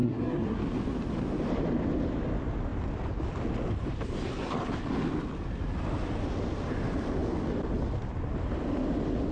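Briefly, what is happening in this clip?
Wind rushing over the microphone while riding fast downhill on a snowboard, mixed with the board's base sliding and turning through soft snow.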